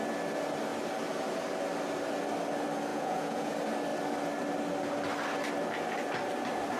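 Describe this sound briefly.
ProTeam QuietPro backpack vacuum running steadily as its floor tool is pushed over carpet, a constant motor hum with a faint high tone.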